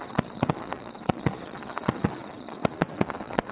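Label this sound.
fireworks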